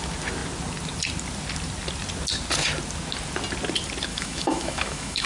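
Close-up eating sounds of starch fufu and banga soup with meat, eaten by hand: scattered wet mouth smacks and chewing clicks a second or so apart.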